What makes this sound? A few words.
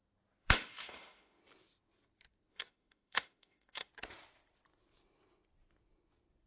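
rifle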